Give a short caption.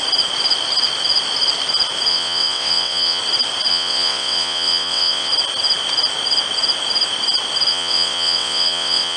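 Night insect chorus of crickets: one trills on a steady high tone while another chirps in a fast, even pulse above it.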